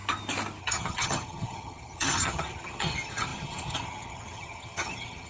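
Scattered metal clinks and knocks from the steel hitch of a horse-drawn disc harrow being lifted and lined up for its pin, the loudest a short clatter about two seconds in.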